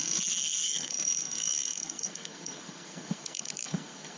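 Marine Sports Tiga 600 spinning reel and braided line working as a hooked tilapia is played on an ultralight rod: a hissing buzz of about two seconds, then a quick run of sharp clicks about three and a half seconds in.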